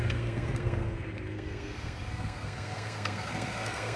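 Lada Niva 1.7's four-cylinder petrol engine running steadily under load as the 4x4 crawls over rocks, with a few short knocks of stones under the tyres. The engine note eases a little about one and a half seconds in.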